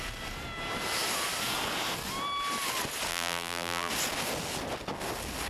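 Loud, steady freefall wind rushing over the camera's microphone just after a tandem skydive exit. A short high-pitched scream cuts through it about two and a half seconds in.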